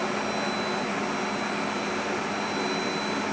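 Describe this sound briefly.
Industrial robot arm's high-speed milling spindle running with a steady high whine as its cutter carves white polystyrene foam, over a steady low hum.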